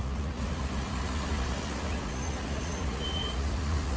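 Low rumble of motor vehicles around a car park, growing louder about three and a half seconds in, with a few brief high tones around the middle.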